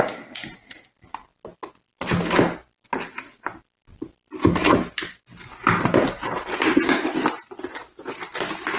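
Shrink-wrap plastic on a sealed trading-card box being slit with a utility knife and torn off by hand: crinkling, tearing rustles in several short stretches with pauses between.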